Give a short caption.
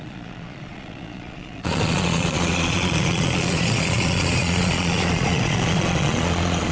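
Boat engines running steadily on a canal.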